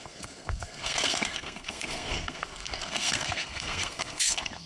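Handling noise of hunting gear: irregular clicks, knocks and rustling as a rifle with its sling is set onto shooting sticks, with the sharpest knock a little past three seconds in and a brief scraping rustle near the end.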